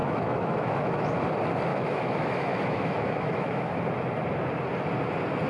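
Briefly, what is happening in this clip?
Wind and a choppy sea: a steady rushing wash of waves, swelling and easing a little, with wind.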